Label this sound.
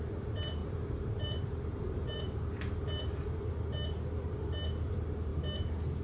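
patient monitor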